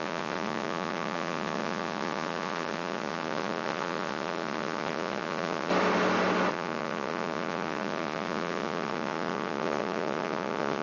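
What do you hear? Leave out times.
Cat 325L hydraulic excavator's diesel engine running steadily: a constant drone with a strong low hum.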